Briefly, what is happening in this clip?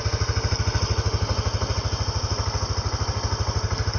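Yamaha NMAX 125 scooter's single-cylinder engine idling steadily through its exhaust.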